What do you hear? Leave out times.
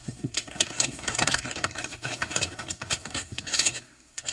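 8 mm nut driver turning the muffler bolts on a Partner 350 chainsaw: many irregular metal clicks and scrapes of the tool in the bolt heads, with small knocks of tool and parts.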